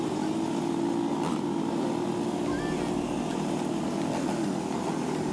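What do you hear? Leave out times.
ATV engine running while riding a bumpy dirt trail, its note rising and falling with the throttle. Occasional knocks and rattles come from the bumps.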